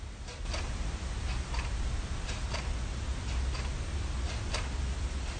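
Wall clock ticking, a tick and a tock about a fifth of a second apart, repeating about once a second, over a low steady rumble.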